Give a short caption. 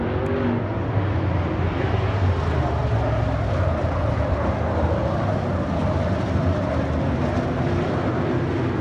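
A pack of dirt-track modified race cars lapping at racing speed, several engines running at once and overlapping, their pitch rising and falling as the cars go around the oval.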